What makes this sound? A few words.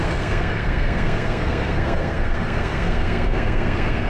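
boat engine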